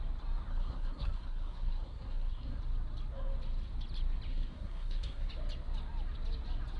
Small village, Birds singing, Crowing sound, Dogs barking, A group of elderly tourists